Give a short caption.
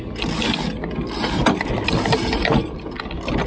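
Yacht's inboard engine running steadily under way.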